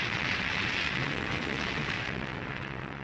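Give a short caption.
Wind rushing over the microphone of a moving motorcycle, a steady hiss over the low hum of the bike's engine.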